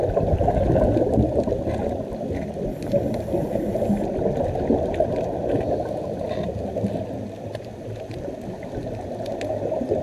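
Muffled underwater bubbling of scuba regulator exhaust, heard through an underwater camera housing: a steady, dull gurgling rumble that eases off a little about seven seconds in.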